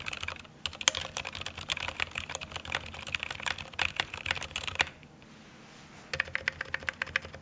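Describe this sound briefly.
Typing on a Gray Studio Space65 R1 mechanical keyboard with stock Gateron Silent Ink switches, a carbon fiber plate and GMK keycaps: a steady stream of quiet, muted keystrokes.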